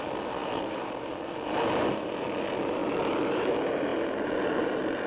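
Engines of a pack of 500 cc Formula III racing cars running together in a steady drone as the field accelerates away from the start, swelling briefly a little after one and a half seconds in.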